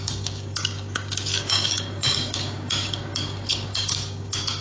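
A utensil clinking and tapping against a glass measuring cup while scraping mayonnaise out into a glass mixing bowl: an irregular run of sharp little clinks, about three a second.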